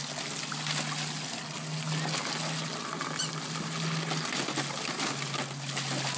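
A stream of water pouring into a plastic kiddie pool while a puppy splashes and paws at a ball in it, with short sharp splashes and knocks scattered throughout.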